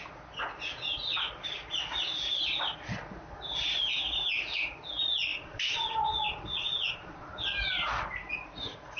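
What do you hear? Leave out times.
Birds chirping faintly: many short, falling chirps in quick succession.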